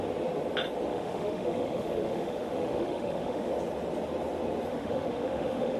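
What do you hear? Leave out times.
Steady rushing noise of a forge running while the stock heats.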